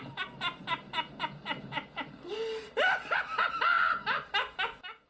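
A person laughing hard in quick repeated bursts, about four or five a second, with a drawn-in breath about two seconds in before the laughter resumes loudly and then trails off near the end.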